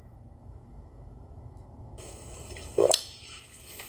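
Steady hiss and room noise of a TV broadcast's sound, picked up off the set in a room, with one short sharp noise about three seconds in.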